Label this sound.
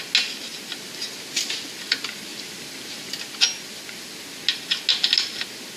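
wrench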